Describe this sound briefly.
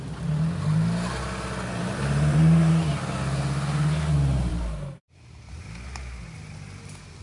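Engines of off-road 4x4s, a UAZ and a Lada Niva, revving hard under load in mud, the pitch rising and falling again and again.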